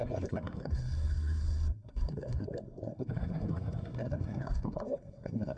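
Underwater, a Garrett handheld pinpointer probing gravel buzzes steadily for about a second, alerting on a metal target. Around the buzz, short bubbling and gurgling water sounds come and go.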